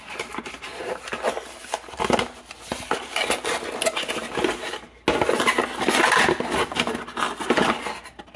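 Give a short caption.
Cardboard packaging being handled: a small box's flaps opened.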